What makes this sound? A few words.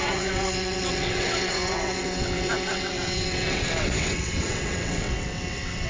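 model aircraft engine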